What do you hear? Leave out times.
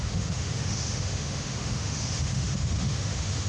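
Wind buffeting the microphone, a steady low rumble over a hiss.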